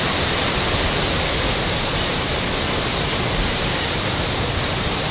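A steady, even hiss with a faint high-pitched band in it and no distinct events.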